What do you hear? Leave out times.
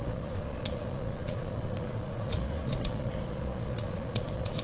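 About a dozen sharp, irregularly spaced computer mouse clicks as objects are selected and moved, over a steady background hum.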